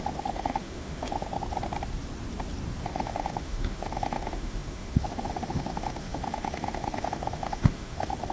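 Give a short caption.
Grey squirrel chewing seed: a rapid rasping buzz in about ten short bouts separated by brief pauses.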